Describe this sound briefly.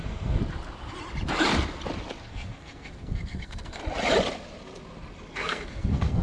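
Large 8S brushless electric RC monster truck being driven hard over loose dirt and wood chips: repeated bursts of motor whine rising and falling as it accelerates and lets off, with wind on the microphone.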